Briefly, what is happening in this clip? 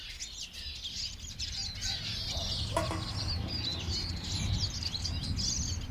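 Many small songbirds chirping and twittering continuously.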